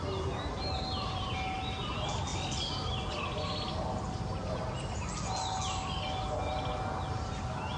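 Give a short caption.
Outdoor ambience of small birds chirping again and again over a steady low background rumble.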